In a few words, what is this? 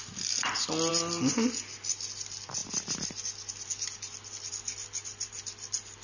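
pepper mill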